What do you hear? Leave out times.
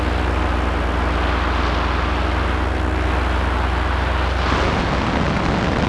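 Paramotor engine, a Moster two-stroke single-cylinder on a SkyMax frame, running steadily in flight with its propeller.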